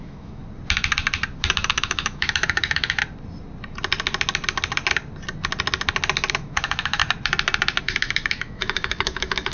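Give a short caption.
Typing on a mechanical keyboard with tactile switches: quick runs of keystrokes with short pauses between them.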